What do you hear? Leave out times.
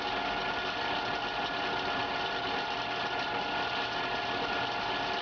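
BRISA WH2903A evaporative (swamp) cooler running with its blower motor and water pump both on, making a steady rattling noise that sounds like a failed motor bearing or bushing. The cause is the blower wheel (squirrel cage), which has slid out of position on its shaft and is rubbing against the housing.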